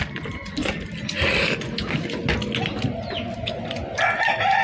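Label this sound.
rooster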